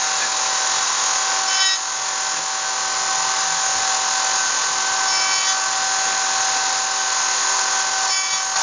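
Table-mounted router spinning a dovetail bit with a steady high whine, with a few brief changes in tone as test dovetail boards are fed on end across the bit. This is a light cleanup pass to loosen a joint that fit too tight.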